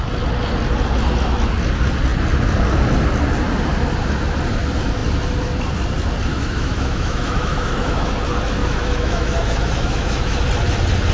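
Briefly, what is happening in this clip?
Road traffic on a multi-lane highway.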